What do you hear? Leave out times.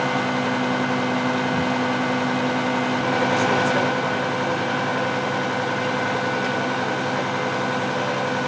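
Idling vehicle engine: a steady drone of several held tones.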